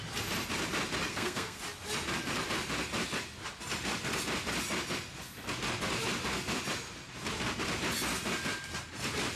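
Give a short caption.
Freight cars rolling past at a steady speed, their steel wheels rumbling and clattering on the rails.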